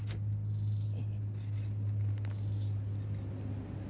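A knife blade scraping and knocking into dry clay soil a few times, over a steady low hum like a motor running nearby.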